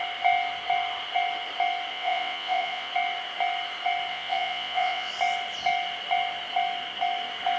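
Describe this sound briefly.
Japanese railway level-crossing alarm ringing in an even, repeating rhythm, the signal that a train is approaching and the barriers are down.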